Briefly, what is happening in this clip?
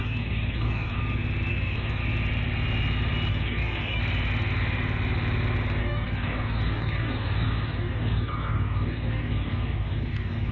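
Ride-on double-drum roller's engine running steadily while it compacts a dirt pad.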